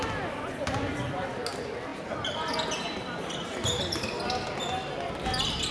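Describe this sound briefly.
A basketball being dribbled and bouncing on a hardwood gym floor during live play, with many voices of players and spectators echoing through the gym.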